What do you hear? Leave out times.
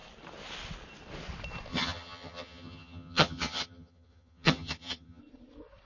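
Walking through dry grass and field stubble.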